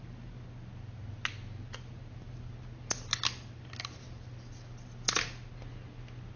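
Scattered small clicks and taps of a Sony Xperia Z2's glass back panels being handled and set against each other, a few single clicks then short clusters, over a low steady hum.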